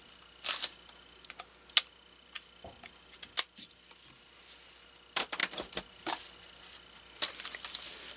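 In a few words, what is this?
plastic bag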